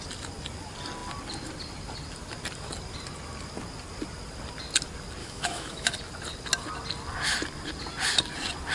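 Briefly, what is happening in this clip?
Chopsticks clicking and scraping against a ceramic rice bowl and a steel wok during a meal, with chewing between the clicks.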